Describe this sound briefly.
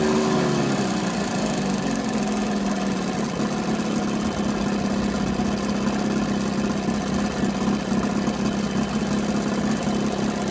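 1979 Johnson 15 hp two-cylinder two-stroke outboard running in a test barrel after repair.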